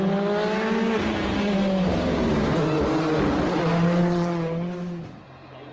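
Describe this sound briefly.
Rally cars on a tarmac stage passing one after another, engines revving high and dropping again and again through gear changes as they brake into and accelerate out of tight bends.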